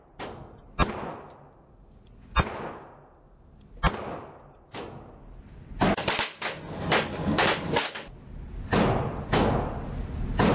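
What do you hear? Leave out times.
Gunfire at an indoor range, each shot echoing off the walls.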